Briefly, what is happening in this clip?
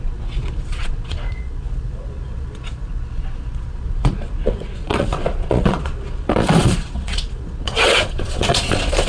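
Plastic shrink wrap being torn and crinkled off a 2017 Topps Tier One baseball card box.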